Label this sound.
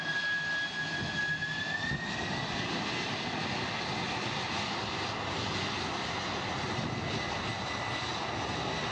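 jet engine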